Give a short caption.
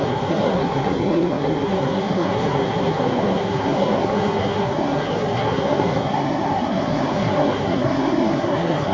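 Steady running noise inside a moving JR East Joban Line train, wheels on rail.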